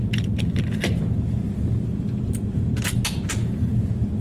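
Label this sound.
rifle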